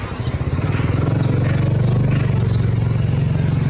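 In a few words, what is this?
motorbike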